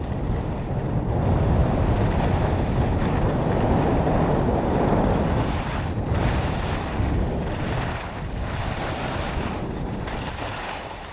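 Wind rushing over the GoPro's microphone while skiing downhill, with the skis sliding over snow. It is loudest in the first half and eases off in the second, with a few brief dips.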